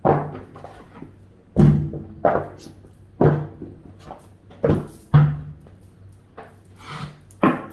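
Oracle card deck and its cardboard box being handled: a series of about seven sharp thunks and taps, some with a short low ring, as the cards come out of the box and are readied for shuffling.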